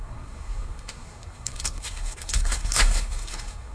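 Trading cards and rigid plastic card holders being handled on a tabletop: a run of light clicks and taps, with a louder cluster about three seconds in.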